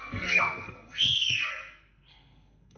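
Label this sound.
human voice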